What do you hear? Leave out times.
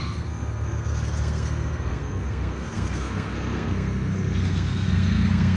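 A low engine drone that grows steadily louder.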